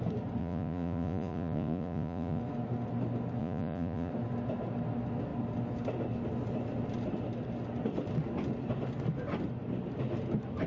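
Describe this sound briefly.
Running noise of an express train at speed, heard from inside the passenger car: a steady rumble with a constant hum and a few clicks from the wheels on the rails.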